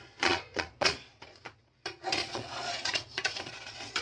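Steel plate and aluminium cake tin clinking and knocking together as the tin is turned over onto the plate. There are several sharp metal taps in the first second or so, then about two seconds of rattling and scraping metal.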